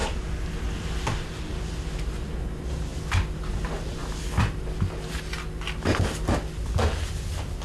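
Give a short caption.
A man crawling on all fours across a floor.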